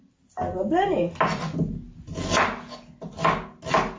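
Kitchen knife chopping fresh ginger root on a cutting board: a few sharp strikes about a second apart.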